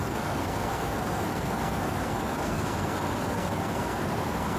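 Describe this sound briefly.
Steady, loud rushing hiss of a double-head water-jet cutting machine at work on a glass-cutting line.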